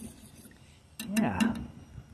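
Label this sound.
spoon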